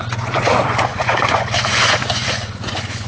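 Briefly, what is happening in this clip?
A northern pike splashing in an ice-fishing hole and flapping on the snow as it is lifted out by hand.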